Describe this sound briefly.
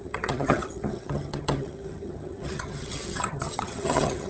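Scattered small clicks and taps of hard parts being handled as a bipod mount is fitted onto a rifle's fore-end, in small clusters over a faint steady hum.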